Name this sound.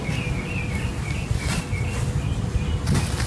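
bird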